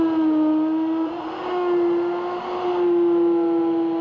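Festool plunge router running at full speed, cutting a dado in plywood along a template. Its steady whine sags a little in pitch and turns rougher in the middle as the bit bites, then steadies again.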